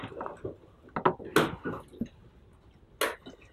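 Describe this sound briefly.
Scattered small clicks and rustling noises.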